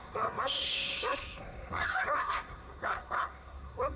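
Dogs barking and yelping in three short, high-pitched bouts, guarding their territory. A brief hiss of noise comes about a second in.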